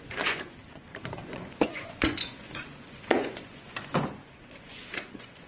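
Glasses and bar utensils being handled and set down behind a bar: a string of knocks and clinks, with one glass ringing briefly about two and a half seconds in.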